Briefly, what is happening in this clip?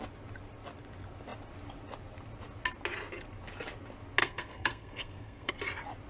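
Eating sounds: a person chewing, with scattered sharp clicks of a metal spoon against a glass bowl and dishes as she scoops soup and rice.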